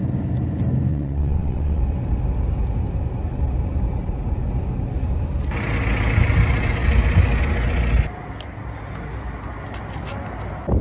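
Steady low rumble of a moving car's engine and tyres, heard from inside the cabin. About five seconds in, a louder rushing road and wind noise joins for a couple of seconds, then cuts off suddenly.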